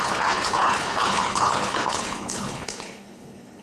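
Audience clapping and laughing in response to a comedian's punchline, dying away about three seconds in.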